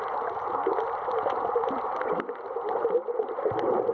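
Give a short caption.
Underwater ambience picked up by a camera held below the surface: a muffled, steady rushing and gurgling of water with scattered faint clicks.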